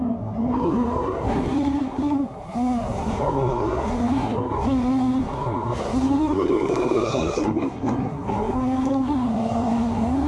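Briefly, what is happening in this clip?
Electric motors and propellers of a small FPV drone whining, the pitch rising and falling constantly with the throttle as it dives and flips. The sound drops out briefly a few times.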